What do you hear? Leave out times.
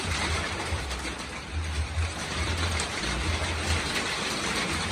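Rainstorm: a steady rush of rain and wind through the garden trees, with wind rumbling on the microphone.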